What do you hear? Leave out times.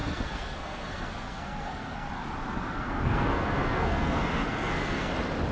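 City road traffic going by: a steady low rumble of engines and tyres.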